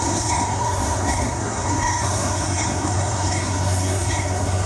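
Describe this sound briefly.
Union Pacific freight train with three diesel locomotives approaching: a long horn sounding over a steady low diesel rumble. The rumble grows louder and noisier as the locomotives draw near.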